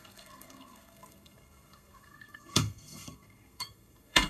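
Last drips of strained sorrel liquid falling through a mesh strainer into a bowl, then a few sharp metal clanks, one a little under three seconds in and a quick cluster near the end, as the emptied stainless steel pot is put down on the gas hob.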